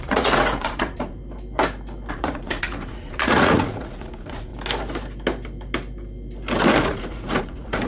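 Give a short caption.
Clear plastic bag crinkling and crackling as it is handled and cut open with a knife, in several separate bursts.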